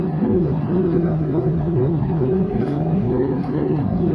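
Airbus A320 engine and airframe noise heard from inside the cabin while the jet taxis: a steady low rumble with a constant droning tone over it.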